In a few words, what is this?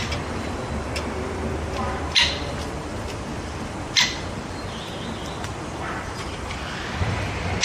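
woodpecker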